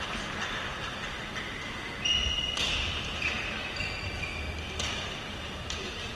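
Badminton-hall sounds: a few short, high squeaks of court shoes on the floor, the loudest about two and a half seconds in, and a couple of sharp knocks, over the low hum of a large sports hall.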